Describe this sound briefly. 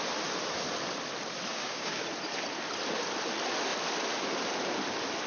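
Small waves washing over a concrete boat ramp in shallow seawater.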